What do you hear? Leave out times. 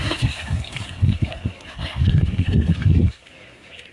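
Water splashing and sloshing as a cast net is thrown and hauled in by someone wading in shallow muddy water.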